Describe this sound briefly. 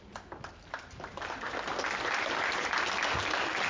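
Audience applauding.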